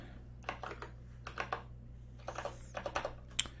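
Typing on a computer keyboard: short runs of quiet key clicks, in two groups with a brief pause between.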